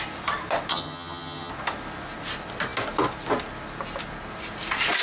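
Scattered knocks and clicks of tools and objects being moved and set down on a workbench, a few separate taps with the loudest near the end.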